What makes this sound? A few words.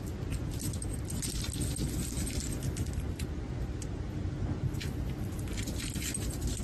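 watch bracelet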